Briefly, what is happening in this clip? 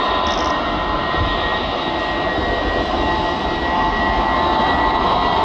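Airbus A320-232 jet airliner's IAE V2500 turbofans at takeoff thrust on the takeoff roll.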